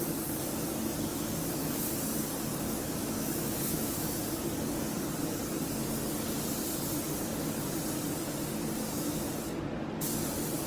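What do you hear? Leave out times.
Gravity-feed paint spray gun hissing as paint is sprayed, in long passes with the trigger released between them.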